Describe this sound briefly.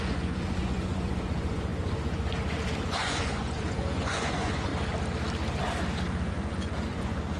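Steady low drone of a small cruise ship's engine, with water washing along the hull.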